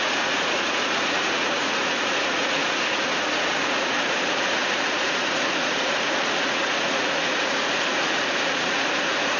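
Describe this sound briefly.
Heavy diesel road-paving machinery running steadily while a tipper truck unloads asphalt into a Dynapac paving machine, a dense even engine noise with a steady hum.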